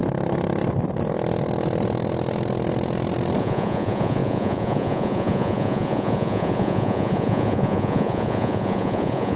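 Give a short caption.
Yamaha dirt bike's engine running steadily while riding along the road.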